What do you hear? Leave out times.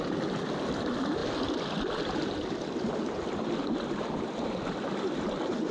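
Quick, shallow stream running over rocks: a steady rush of flowing water, with a few brief low rumbles.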